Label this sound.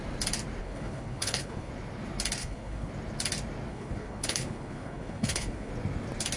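ticking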